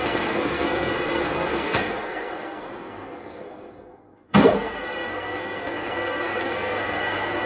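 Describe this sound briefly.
Manual lathe headstock running with a steady gear whine during an ACME threading pass.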